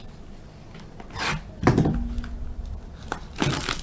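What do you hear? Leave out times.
Plastic wrapping being torn and crinkled off a sealed trading-card hobby box by gloved hands, in a handful of short, quiet bursts.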